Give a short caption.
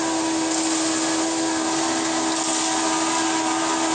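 Heavy machinery running steadily at a concrete pour, as a concrete agitator truck discharges through its chute into a concrete pump's hopper. It makes a constant drone with a strong held tone, under a hiss that fits the water hose spraying the chute.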